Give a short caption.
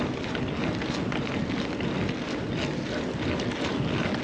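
Carrera Hellcat mountain bike riding over a rough track: a steady rush of tyre and wind noise with frequent small clicks and rattles.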